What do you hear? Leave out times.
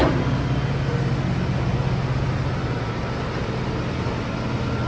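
Large farm tractor diesel engines running under load as silage is compacted on the clamp and a tipping trailer unloads grass, the engine note rising and falling.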